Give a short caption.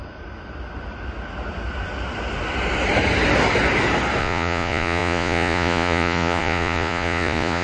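Keikyu electric train passing through a station without stopping.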